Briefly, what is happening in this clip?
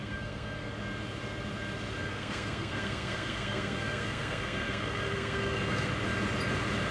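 Two diesel freight locomotives approach and pass, their steady engine hum growing louder throughout.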